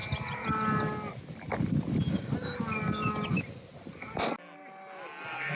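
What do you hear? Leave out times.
Hereford and Angus beef cows and calves mooing, one call at a time, over a low rumble of wind on the microphone.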